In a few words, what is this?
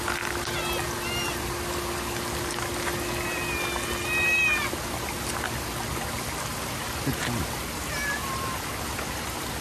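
cat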